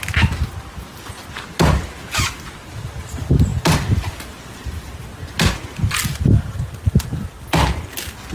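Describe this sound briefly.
Axe chopping into the trunk of a coconut palm.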